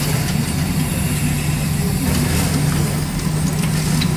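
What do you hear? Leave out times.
Long-reach demolition excavator's diesel engine running steadily as its attachment breaks into a concrete apartment block.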